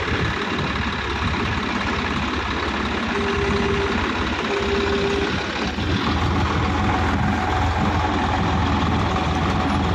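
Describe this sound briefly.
Sonalika DI-50 RX tractor's diesel engine running under load as the tractor climbs out of a field with its front wheels lifting.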